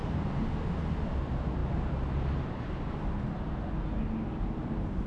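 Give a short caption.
Street traffic.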